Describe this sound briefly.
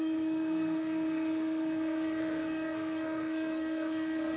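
A ceramic-insert milling cutter on a Starrag LX 251 cutting an Inconel turbine blade. It gives a steady, whining tone over a hiss from the cut.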